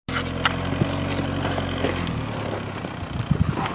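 Volkswagen 1.9 ALH TDI four-cylinder turbodiesel in a Suzuki Samurai running steadily at low revs, fading after about two seconds. A few sharp clicks early on and some low thumps near the end.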